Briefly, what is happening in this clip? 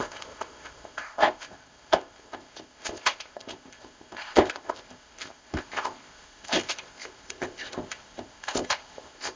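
Claw hammer working at a nail in a timber purlin: irregular sharp knocks and clicks of steel on wood and nail, spaced out with short pauses between them.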